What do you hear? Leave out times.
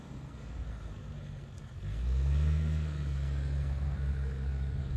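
Land Rover Discovery TD5's five-cylinder turbodiesel revving up and down as it climbs over rough snowy ground.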